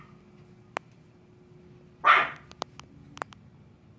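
Yorkshire terrier puppy barking: one sharp bark right at the start and another about two seconds later, with a few light clicks in between. It is alarm barking at a vacuum cleaner.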